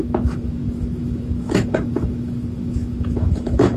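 A few light knocks and clicks of small toys being handled and set down in a drawer, the sharpest one near the end, over a faint steady hum.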